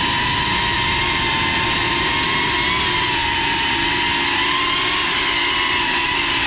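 GEPRC CineLog 35 cinewhoop's motors and propellers whining at a steady pitch that wavers slightly, heard from on board the drone over a wide rushing hiss.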